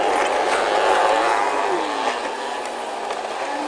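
City street traffic with small motor vehicle engines running. One engine's pitch rises and then falls about halfway through, and a steadier, lower engine tone holds near the end.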